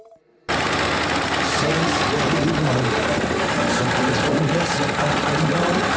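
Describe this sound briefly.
Engine of a two-wheel walking tractor running steadily with a rapid knocking beat, a voice over it.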